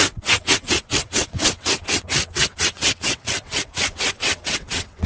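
Hand scrub brush rubbing back and forth over a wet fabric boat headliner, in quick, even strokes about five a second.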